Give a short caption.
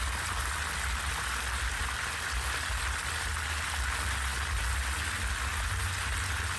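Red snapper pieces frying in hot oil in a nonstick pan, a steady, even sizzle of bubbling oil, with an uneven low rumble underneath.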